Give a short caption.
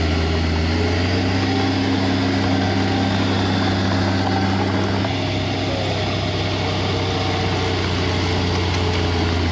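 Heavy diesel engine of an earthmoving machine running continuously.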